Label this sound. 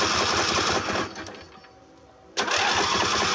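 engine starter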